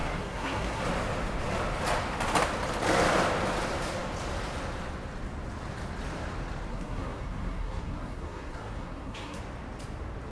Weesperstraat, Amsterdam, Netherlands - Small Tunnel for bikers and pedestrians near subway entrance
Binaural format with two DPA 4061. Distant buzz coming from overhead traffic and metro tube below. Passing bikers and pedestrians. reflective space.